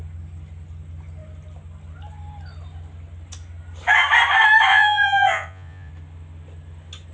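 A rooster crowing once, a single loud call of about a second and a half starting about four seconds in, dropping slightly in pitch at its end. A steady low hum runs underneath.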